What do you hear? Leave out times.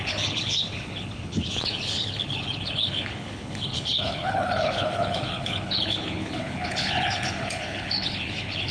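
Birds chirping continuously, many short high calls.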